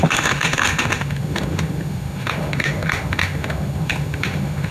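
Ball-bearing pyraminx puzzle turned by hand: faint sharp plastic clicks of its layers and tips turning, a quick run in the first second, then scattered single clicks.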